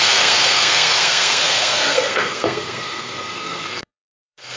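Loud sizzling hiss of a watery cumin-and-ginger paste hitting hot oil in a frying pan with capsicum and tomato, fading over about three seconds. A couple of short sounds come about two seconds in, and near the end the sound breaks off for a moment and returns as a quieter sizzle.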